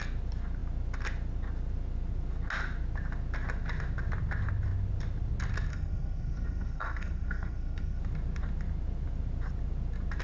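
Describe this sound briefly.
Tarot cards being handled: shuffled, flicked and laid down on a table, giving scattered light clicks and taps.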